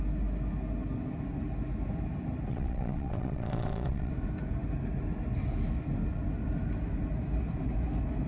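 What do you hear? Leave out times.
An MTR metro train running on its rails, heard from inside the car as a steady low rumble.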